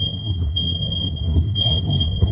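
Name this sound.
smoke alarm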